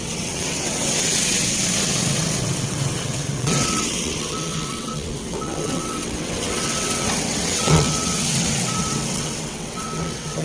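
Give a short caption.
Tracked excavator's diesel engine running while it is driven off a lowbed trailer.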